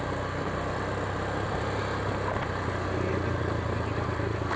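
Motorcycle engine running at a steady cruise while riding, a constant low drone with road noise over it.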